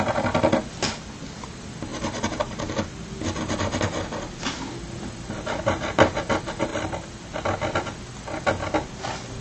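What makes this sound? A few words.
marker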